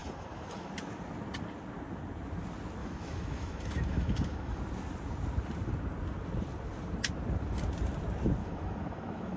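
Steady low noise, a little louder about four seconds in, with a few faint sharp clicks.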